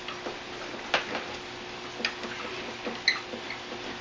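Scattered light clicks and ticks from the hand-turned blade-lifting crank of a Chicago Electric 10-inch benchtop table saw as the blade is raised. The lifting handle is apparently bent and wobbles badly as it turns. A faint steady hum runs underneath.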